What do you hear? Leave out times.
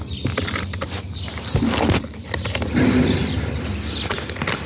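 Yellow hard plastic fusion-splicer case being shut and its metal draw latches fastened by hand: a run of irregular clicks, knocks and rattles of plastic and metal.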